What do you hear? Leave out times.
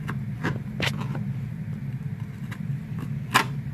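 Knife cutting apple on a plastic tray: scattered sharp clicks and taps.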